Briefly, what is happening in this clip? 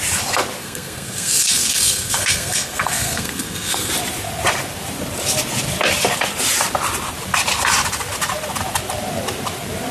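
A sheet of origami paper rustling and crackling as it is handled and folded, with many short, sharp crinkles and clicks from the paper being lifted, bent and creased, and brief rustles as hands slide over it.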